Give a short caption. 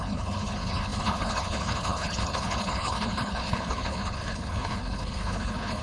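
Tractor engine running steadily as it drives a front-mounted reaper cutting standing wheat.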